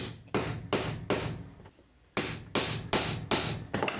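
Ball-peen hammer striking a hole punch through leather into a wooden board, punching rivet holes. Two runs of four sharp blows, about two and a half a second, with a pause of about a second between them and a couple of light taps near the end.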